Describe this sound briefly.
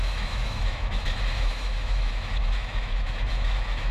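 A car driving at road speed: steady tyre and wind noise with a deep rumble, picked up by a camera mounted outside on the hood.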